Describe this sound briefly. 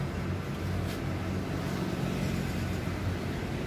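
Nissan Diesel CDA260 truck's six-cylinder turbo-intercooled diesel engine running as the truck drives slowly up.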